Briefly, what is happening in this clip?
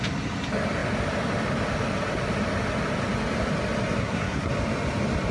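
Steady rumble and cabin noise of a Chevrolet car, heard from inside.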